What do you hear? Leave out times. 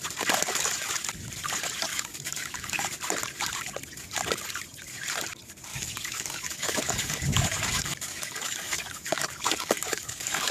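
Clumps of dry, gritty sand crumbled by hand into a basin of water: an uneven crunching and a hiss of fine grit pouring and splashing into the water, sped up to 1.5x.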